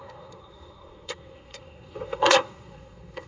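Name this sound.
ratchet wrench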